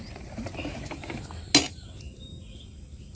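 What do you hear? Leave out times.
Light clinks of a steel ladle against a steel bowl of batter.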